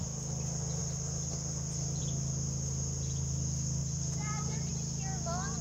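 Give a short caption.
Steady high insect trill over a low steady hum.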